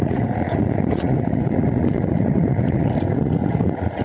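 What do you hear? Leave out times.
A boat's engine running steadily, with a few faint clicks now and then.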